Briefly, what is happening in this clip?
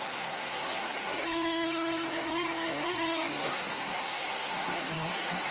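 Canister vacuum running steadily, sucking up sanding dust from a bare wooden floor through a long wand and floor nozzle, with a humming tone that comes and goes.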